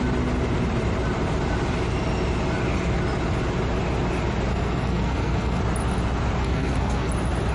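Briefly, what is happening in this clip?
Steady street traffic noise with a low rumble from road vehicles.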